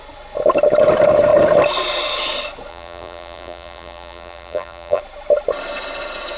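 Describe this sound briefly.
Scuba diver breathing through a regulator underwater.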